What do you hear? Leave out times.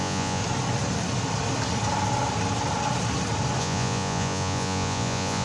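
Steady noise of chilli paste cooking in a pan on a gas burner turned up high, with a low rumble and a faint hum running through it.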